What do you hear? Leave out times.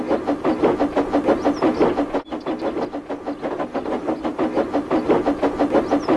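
Steam tank engine chuffing rapidly and evenly as it runs along.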